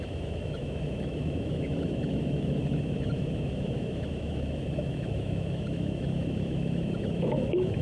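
A steady low rumble, with a short sharp knock near the end.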